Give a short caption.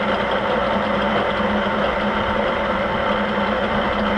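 Milling machine spindle turning a boring head with a triangular insert on power feed, boring out a hole in thick plate: a loud, steady machine whine with several constant tones.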